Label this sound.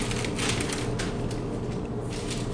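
book pages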